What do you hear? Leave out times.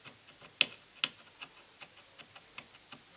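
Irregular light clicks and taps from a fine hand tool touching and scraping the circuit board and COF flex traces as damaged tracks are repaired; a few clicks are sharper and louder than the rest.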